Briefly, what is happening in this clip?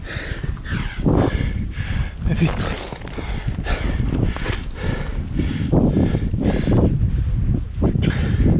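A climber's heavy breathing and grunts of effort while climbing a granite crack, in irregular surges. Wind rumbles on the helmet-mounted microphone underneath.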